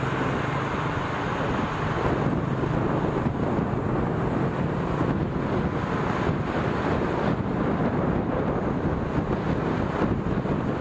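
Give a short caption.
Wind rushing over the microphone of a camera moving along in dense motorbike traffic, over the steady running of motorbike engines.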